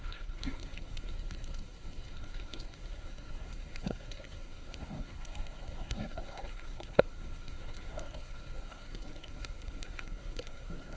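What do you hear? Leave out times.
Underwater ambience heard through a camera's waterproof housing: a steady low rumble with scattered faint clicks and crackles, and a faint steady whine.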